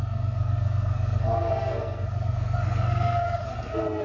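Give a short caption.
Diesel freight locomotive sounding its horn in the grade-crossing pattern: long, long, short, long. The horn rides over a steady engine rumble that grows louder as the train approaches at speed and eases after the last blast, leaving the rush and clatter of the passing cars.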